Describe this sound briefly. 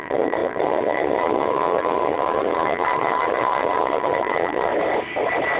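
Kamov Ka-26 helicopter in flight, heard from inside the cabin: its two radial piston engines and coaxial rotors running steadily, with a constant high tone over the engine noise.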